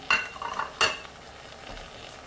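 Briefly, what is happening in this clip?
A small glass prep bowl clinking as it is handled and set down on the counter.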